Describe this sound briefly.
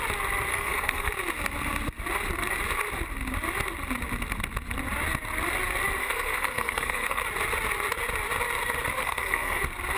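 Carcross buggy's motorcycle engine running hard at high revs, its pitch rising and falling over and over with throttle and gear changes, heard through an onboard camera.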